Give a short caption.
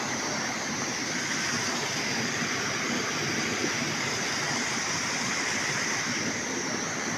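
Steady rushing of water flowing over rocks in a stream below a waterfall, an even unbroken noise.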